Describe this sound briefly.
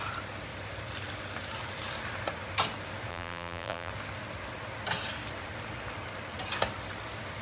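Thin rice noodles sizzling in a stainless steel wok while a metal spatula stirs and tosses them.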